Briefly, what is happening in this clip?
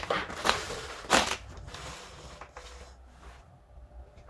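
Spanners and motorcycle parts being handled during rear-axle and chain-adjuster work.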